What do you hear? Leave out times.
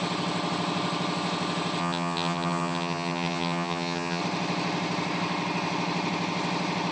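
1325 CNC router's spindle running and routing a sheet of particleboard: a loud, steady machine whine with cutting noise, coming on suddenly and holding without a break.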